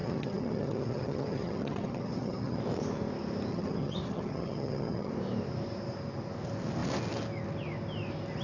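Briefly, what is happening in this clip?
Rainforest ambience: a steady high insect drone.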